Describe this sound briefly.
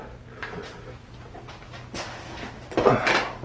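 A man breathing hard and blowing out sharply through his mouth against the burn of an extremely hot chili-extract lollipop.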